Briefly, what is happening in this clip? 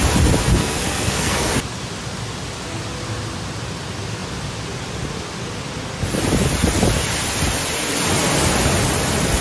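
Typhoon wind and heavy rain: a steady rush of noise with gusts buffeting the microphone.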